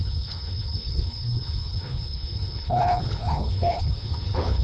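Baby macaque giving three short squeaky calls about three seconds in, a call for its mother. A steady high whine and a low rumble run underneath.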